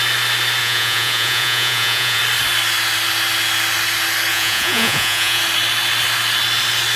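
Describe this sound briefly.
A couple of switch clicks.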